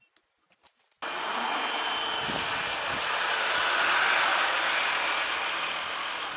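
Radio-controlled Finwing AlbaBird foam plane flying low and climbing away, its electric motor and propeller giving a steady whine with a high tone on top. It starts suddenly about a second in, is loudest around the middle and eases off a little near the end.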